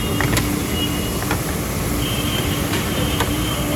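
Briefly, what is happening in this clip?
Eggs frying in butter in a wide steel pan over a gas burner: a steady hiss, with a few sharp clicks of a steel spatula and ladle knocking the pan.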